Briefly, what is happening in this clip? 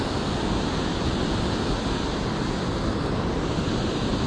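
River water running steadily over a shallow gravel riffle, with wind buffeting the microphone.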